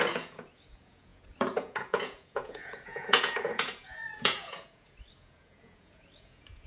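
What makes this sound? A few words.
handling clatter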